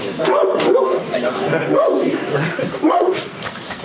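Men's voices laughing and calling out, several overlapping in short bursts.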